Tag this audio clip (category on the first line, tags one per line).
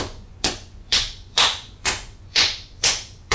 Sound effects > Human sounds and actions
Applaud
Applauding
Applause
AV2
clap
clapping
FR-AV2
individual
indoor
NT5
person
Rode
solo
Solo-crowd
Tascam
XY